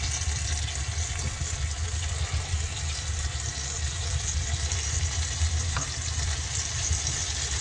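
Offset smoker sizzling and crackling steadily over a steady low rumble.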